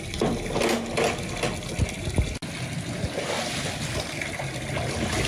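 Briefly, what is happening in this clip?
Rice being washed by hand in a large metal tub of water.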